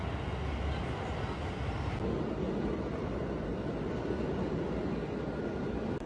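Steady rumbling subway train noise, changing abruptly in character twice.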